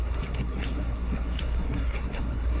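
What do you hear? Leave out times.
Close-miked chewing and biting of a mouthful of fried chicken and rice.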